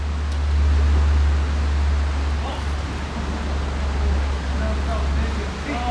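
Small mountain stream rushing steadily over rocks, with a steady low hum underneath.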